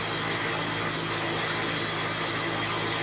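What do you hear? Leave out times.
Large pot of vegetable soup cooking over the heat, giving off a steady hiss with a low steady hum underneath as the leaves release their water.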